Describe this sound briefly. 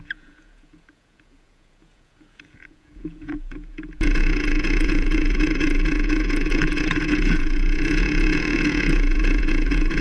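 Enduro motorcycle's engine heard from on board.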